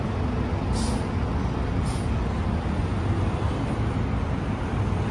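Downtown street traffic with a city bus running at the kerb, a steady low rumble, broken by two short hisses about one and two seconds in.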